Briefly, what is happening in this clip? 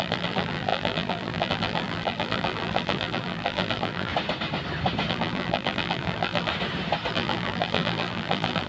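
BCNHL covered freight wagons rolling past close by, their wheels clattering in a rapid, steady clickety-clack over a continuous rumble.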